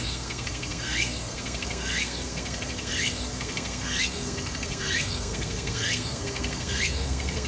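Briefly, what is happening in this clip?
Insects calling in woodland.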